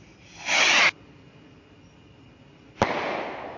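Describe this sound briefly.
A Black Cat RPG consumer skyrocket leaving its launch tube with a short rising whoosh that cuts off sharply.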